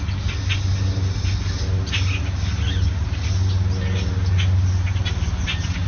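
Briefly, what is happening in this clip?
A steady low mechanical hum, like a motor running, with short high bird chirps and a few light clicks over it.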